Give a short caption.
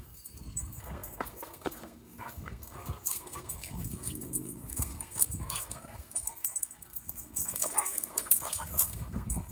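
A pack of dogs, huskies and a wolf dog among them, wrestling at close quarters: scuffling and thuds.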